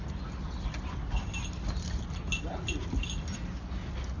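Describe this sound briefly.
Huskies play-wrestling.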